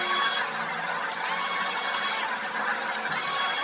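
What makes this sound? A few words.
power tool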